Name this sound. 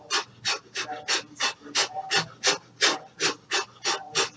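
breathing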